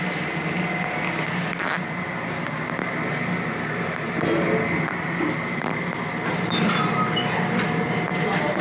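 Century elevator car running between floors: a steady hum with thin, fixed whining tones, broken by a few sharp clicks and knocks from the car. The doors stand open by the end.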